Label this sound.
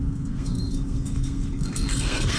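fabric rustling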